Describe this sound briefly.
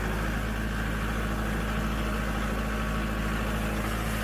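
Compact tractor engine running steadily at an even speed while the front loader is worked, with a faint steady whine above the engine note.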